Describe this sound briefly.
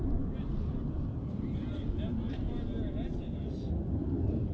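Wind buffeting the microphone outdoors: a steady low rumble that swells and eases, with faint distant voices underneath.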